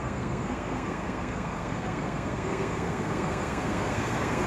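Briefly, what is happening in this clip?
A Nova Bus LFS articulated hybrid bus, with a Cummins ISL diesel and Allison EP 50 hybrid drive, running as it pulls in and passes close by, growing gradually louder.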